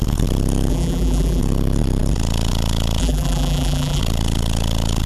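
Car-audio subwoofers playing deep bass notes at high volume, heard inside the truck's cab; the bass note changes every second or two.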